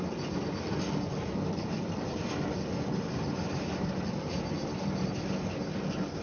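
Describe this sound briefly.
Narrow-gauge Gemco locomotive and its train running steadily along the track, with a continuous low engine drone.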